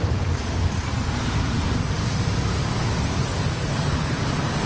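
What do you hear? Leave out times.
Steady low rumble of road traffic, engines humming without let-up and no single event standing out.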